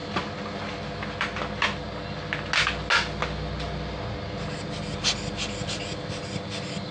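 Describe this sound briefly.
Scattered sharp clicks and knocks of a copier's plastic spacer-roller unit being handled and worked on.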